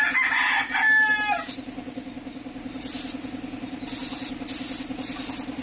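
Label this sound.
rooster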